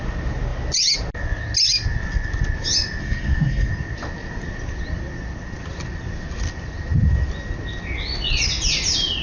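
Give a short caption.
Female papa-capim (yellow-bellied seedeater) calls: several bursts of quick, high chattering notes, some pitched higher and some lower, with a few sharp, loud single chips between them.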